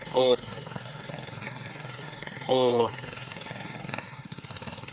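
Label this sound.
engine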